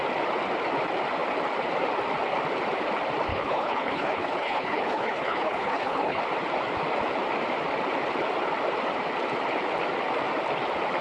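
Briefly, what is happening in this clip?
Flowing river water: a steady, even rush.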